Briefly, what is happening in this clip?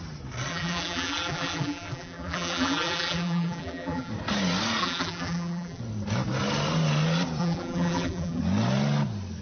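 Off-road 4x4's engine revving up and down over and over.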